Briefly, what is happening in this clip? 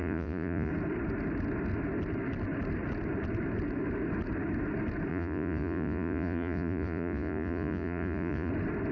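Steady, loud wind noise buffeting the camera's microphone while cycling at speed, a constant rumbling rush with no breaks.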